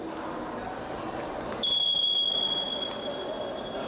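Referee's whistle: one long, steady, high-pitched blast starting about two seconds in and lasting about two seconds, over the steady noise of an indoor sports hall.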